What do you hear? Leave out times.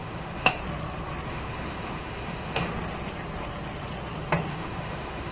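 Vegetables and meat for pinakbet frying in a nonstick pan over a steady low sizzle.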